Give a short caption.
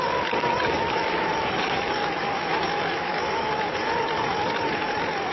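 Tadpole recumbent trike rolling along a concrete path.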